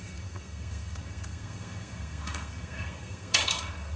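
A large aluminium cooking pot full of boiling corn cobs being handled: a sharp metallic clink with a short ring about three and a half seconds in, with a few lighter knocks before it. A steady low rumble runs underneath.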